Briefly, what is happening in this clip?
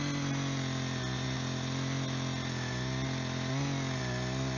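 Timberwolf CS590 two-stroke chainsaw.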